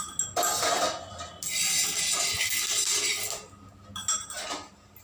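A metal spoon clinking and scraping against a small steel oil pot, with a hiss of oil sizzling on a hot iron pan for about two seconds in the middle.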